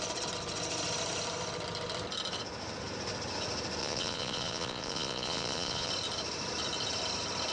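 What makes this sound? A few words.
wood lathe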